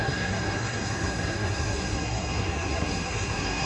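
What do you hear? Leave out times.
Blackburn Buccaneer's twin Rolls-Royce Spey turbofan engines running as the jet taxis along the runway.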